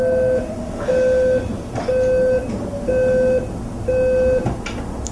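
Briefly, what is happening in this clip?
Alarm clock beeping.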